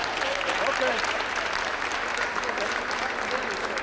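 A group of people applauding steadily, with voices talking over the clapping.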